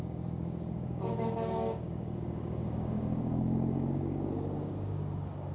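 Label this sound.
truck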